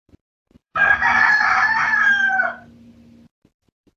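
A single loud, drawn-out animal call, lasting almost two seconds, its pitch falling away at the end. It comes in over a video call with a faint low hum that stops shortly after the call.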